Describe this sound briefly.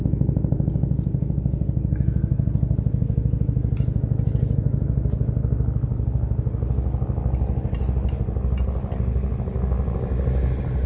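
Low aircraft droning overhead.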